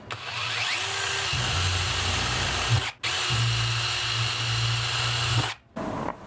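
Power drill spinning a 3/8-inch paddle bit through PVC pipe, running steadily in two runs with a short break about two and a half seconds in, then stopping near the end.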